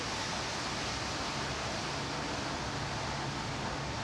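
Small passenger boat under way: a steady rush of water and wind over the low hum of its engine.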